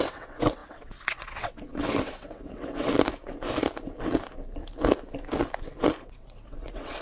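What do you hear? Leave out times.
Shaved ice being bitten and chewed close to the microphone: dense, irregular crunching.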